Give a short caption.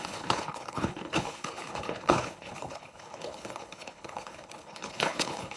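Cardboard and plastic packaging of a Pokémon trading card collection box being handled: irregular rustling and crinkling with sharp clicks and taps, several louder knocks among them, as stuck contents are worked out of the box.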